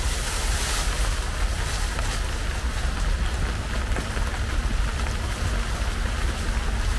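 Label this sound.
rain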